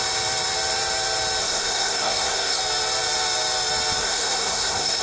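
Parrot Bebop 2 quadcopter hovering, its propellers giving a steady whine of several even tones that holds pitch throughout.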